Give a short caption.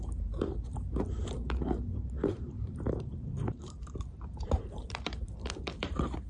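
Biting and chewing a chunk of clay-coated white chalk: many irregular sharp crunches as it snaps and crumbles in the mouth.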